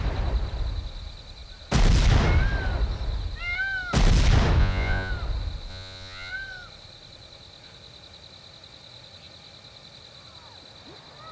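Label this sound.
boom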